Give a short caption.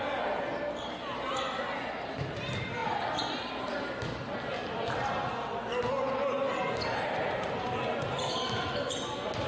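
Basketball bouncing on a hardwood gym floor during play, with indistinct voices of players and spectators echoing through the hall.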